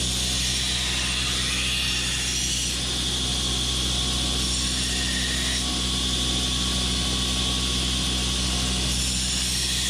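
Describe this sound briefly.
Grinder running steadily, grinding a hardened and tempered san mai knife blade with 416 stainless cladding: a constant motor hum under a grinding hiss.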